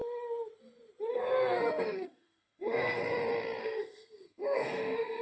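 A woman wailing in long, high, drawn-out cries, four in a row with short breaks between them.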